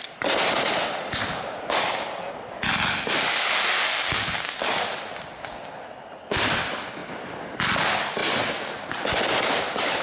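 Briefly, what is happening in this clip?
Aerial fireworks bursting overhead.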